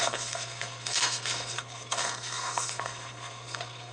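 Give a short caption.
Paper pages of a hardcover picture book being handled and turned: rustling and crackling with several sharp snaps of the page, over a faint steady hum.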